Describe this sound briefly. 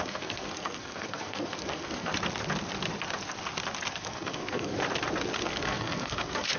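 Steady heavy rain through a thunderstorm.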